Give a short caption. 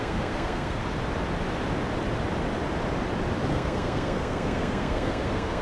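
Sea surf breaking offshore and washing up a shallow sandy beach: a steady rushing noise.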